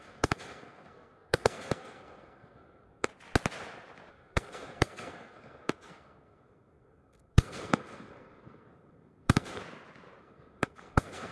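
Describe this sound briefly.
Blackboxx Pitbull 43-shot firework battery firing.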